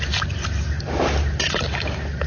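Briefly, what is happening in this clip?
A metal pipe digging and scooping through wet sand and shallow muddy water: irregular splashing, sloshing and dripping, over a low steady hum.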